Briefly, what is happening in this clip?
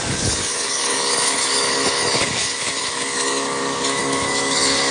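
Electric motor of a workshop power tool running steadily.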